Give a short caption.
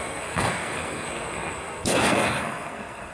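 Aerial fireworks going off.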